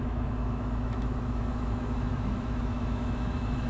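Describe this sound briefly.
Diesel engine of a Zoomlion 70 m truck-mounted concrete pump on a Mercedes-Benz Arocs chassis, running steadily to drive the hydraulics while the boom unfolds.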